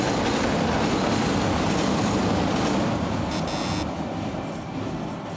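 Kintetsu express train crossing a railway bridge with a steady rumble and clatter of wheels, fading over the last couple of seconds as it moves away.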